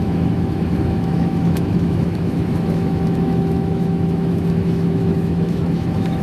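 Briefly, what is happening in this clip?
Airbus A320 cabin noise heard from a seat over the wing on approach: a steady rush of airflow with the jet engines' droning hum.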